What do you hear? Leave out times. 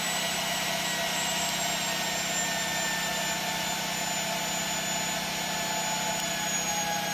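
Tesla turbine with a 3-inch rotor spinning at tens of thousands of RPM: a steady rush of driving gas with a high whine that slowly falls in pitch. The turbine is slowing as more lamp load is switched onto its 3-phase generator.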